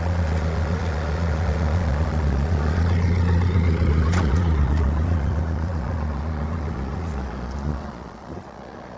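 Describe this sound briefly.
Continental F163 four-cylinder gasoline engine of a 1975 Lincoln SA-200 welder running steadily.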